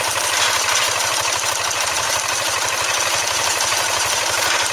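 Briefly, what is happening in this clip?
Steam engine running, driving an antique straw baler through a long flat belt: steady machine noise with faint, irregular knocks.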